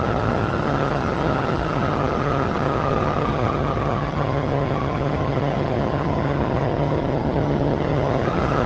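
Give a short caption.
Wind rushing past a hang glider in flight.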